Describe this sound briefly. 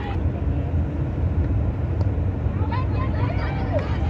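Indistinct voices of people talking near the microphone over a steady low outdoor rumble at a cricket ground.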